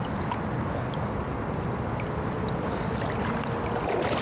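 River water running steadily at the edge of a pool, with a few small splashes and knocks near the end.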